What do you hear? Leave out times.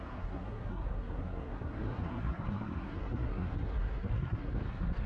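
Steady road and engine noise from a moving car, with wind buffeting the microphone in a low, fluttering rumble.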